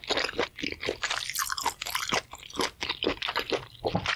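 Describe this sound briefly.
Close-miked ASMR eating sounds: rapid chewing of spicy sauced seafood, heard as many quick clicks.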